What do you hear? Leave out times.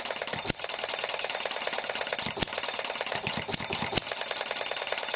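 Philip Duclos Odds n Ends model hit-and-miss engine running, flywheels spinning with a fast mechanical clatter.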